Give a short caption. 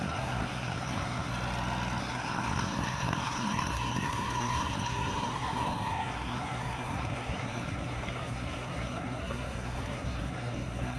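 Kubota A211N compact tractor's diesel engine running steadily under load as it pulls a tillage implement through dry soil.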